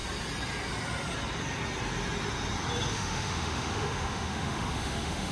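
Steady rumble of road traffic, with faint voices in the background.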